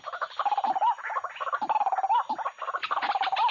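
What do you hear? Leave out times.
White-breasted waterhens calling, a rapid repeated croaking 'ruak-ruak' phrase over and over.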